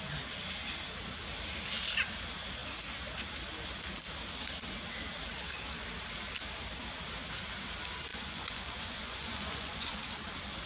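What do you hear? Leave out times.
Steady high-pitched chorus of insects buzzing without a break.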